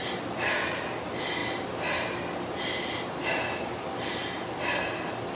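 A woman's faint, quick breathing, in short breaths a little more than one a second, hard from the effort of dumbbell curls.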